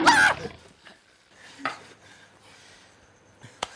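A man's short, loud growling roar in imitation of a big cat, lasting well under a second, then a few faint sounds and a single sharp click near the end.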